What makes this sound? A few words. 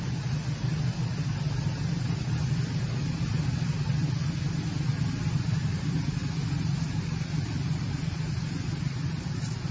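rumble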